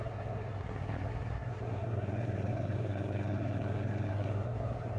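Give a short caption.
A 2016 Triumph T120 Black's 1200 cc parallel-twin engine pulling steadily at road speed.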